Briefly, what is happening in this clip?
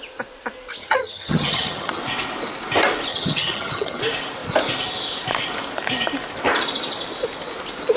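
Wild birds singing and chirping, many short high trills overlapping, fading in from silence and growing louder.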